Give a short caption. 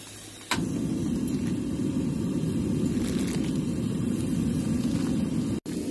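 Food sizzling on a Coleman camp grill with the burner going.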